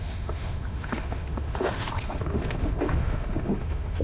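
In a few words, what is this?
fish splashing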